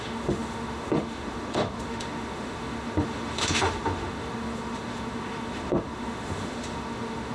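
Marble rolling pin rolling dough on a stone countertop, giving a handful of sharp, irregular knocks and clacks, with a short rattle about three and a half seconds in.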